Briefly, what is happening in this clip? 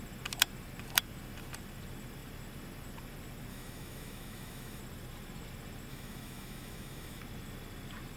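Steady low hum of an idling vehicle, with a few sharp clicks of camera handling.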